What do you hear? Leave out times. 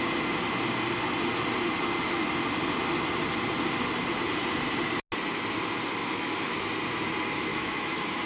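Micro hydro turbine (a vertical propeller turbine in a scroll casing, belt-driven to its generator) running steadily.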